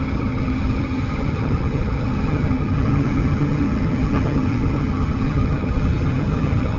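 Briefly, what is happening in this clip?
Personal watercraft (jet ski) engine running steadily at speed, with the rush of wind and water spray on the microphone.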